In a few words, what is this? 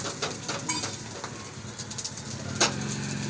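animal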